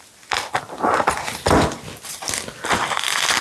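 Scissors cutting through a plastic sheet and its tape border, with the plastic and the acrylic-gel gold leaf skin crinkling as they are handled. There are a few separate snips and crackles, then a denser crinkling stretch near the end.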